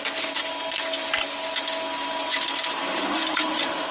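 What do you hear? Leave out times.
Irregular metallic clicks and knocks as a block of tool steel is handled, seated and clamped in a lathe's quick-change tool post, over a faint steady hum.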